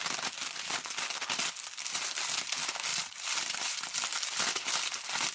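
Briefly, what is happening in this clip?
Plastic instant-noodle packet crinkling as the dry noodles inside are crushed by hand.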